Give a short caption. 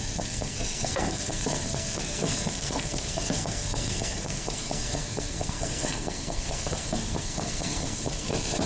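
A spatula stirring and tossing chopped radish leaves with moong dal and diced radish in a non-stick pan: a quick, irregular run of small scrapes and taps against the pan over a light sizzle.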